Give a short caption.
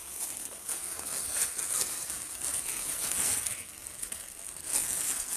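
Thin black plastic bag crinkling and rustling as it is handled, in an irregular run of sharp, crackly noises.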